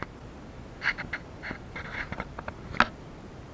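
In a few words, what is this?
knocks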